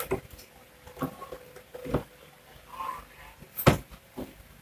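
Scattered light plastic clicks and knocks from the blender's housing and push-button panel being handled and fitted by hand, the sharpest knock nearly four seconds in.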